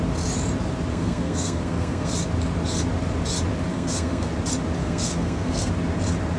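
Scissors snipping into a neoprene wetsuit with about ten short, crisp cuts, roughly two a second, over a steady low hum.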